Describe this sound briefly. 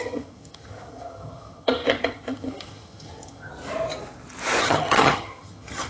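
Metal clinks and knocks of a wrench on the oil sump drain plug as it is screwed back in and tightened, in small clusters.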